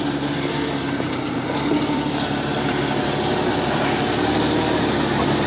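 Jeep Wrangler's engine running at a steady low idle as the Jeep crawls slowly forward over rocks, with a light click near the start.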